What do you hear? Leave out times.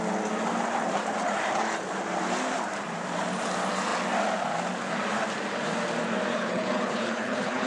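A pack of street stock race sedans running hard around a dirt speedway oval, several engines overlapping, their notes rising and falling as the cars accelerate and lift off.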